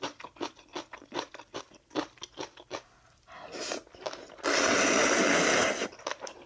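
Close-miked eating: crunchy chewing in quick clicks for about three seconds, then a loud slurp of ramen noodles lasting over a second, about five seconds in.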